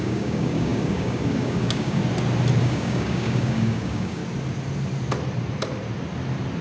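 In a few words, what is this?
lug nuts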